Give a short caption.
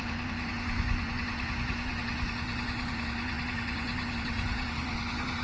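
Engine idling steadily with a constant hum, with a few short low bumps.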